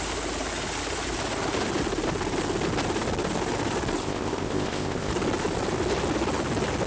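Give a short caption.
Navy Seahawk helicopter close by, its rotors and twin turbine engines running as it hovers over and settles onto a ship's flight deck: a steady, loud noise whose tone shifts abruptly a few times.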